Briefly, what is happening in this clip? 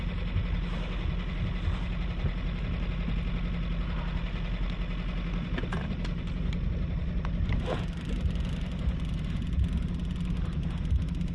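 Outboard motor running steadily at slow trolling speed, a low even drone, with a few sharp knocks now and then.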